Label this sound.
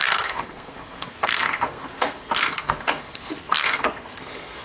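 ratchet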